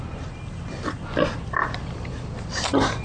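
A few short grunts and squeaks from sows and young piglets, spread through an otherwise quiet stretch, the loudest just past two and a half seconds in.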